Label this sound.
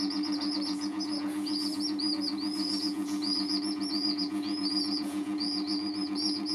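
chick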